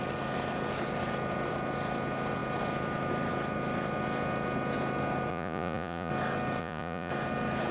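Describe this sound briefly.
Vacuum excavator running steadily: a constant machine drone with several steady tones over a rush of air, as its vacuum draws through the suction hose while soil is dug loose at the hole.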